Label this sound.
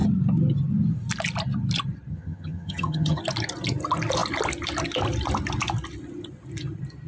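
water splashing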